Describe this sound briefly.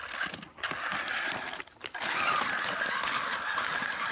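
A 1/10-scale Axial Wraith RC rock crawler's electric motor and geared drivetrain whirring as it crawls over loose rocks, with stones clicking and crunching under the tyres.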